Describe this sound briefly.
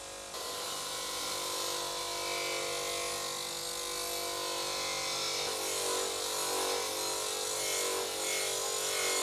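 Bench grinder's wire wheel spinning with a metal tin pressed against it: a steady motor hum under the harsh scratching of wire bristles on sheet metal.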